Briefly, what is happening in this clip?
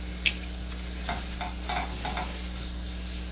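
Silicone spatula stirring a butter-and-flour roux in a stainless steel saucepan: scattered soft scrapes against the pan over a steady faint hiss.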